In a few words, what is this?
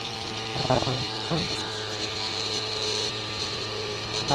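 electric pump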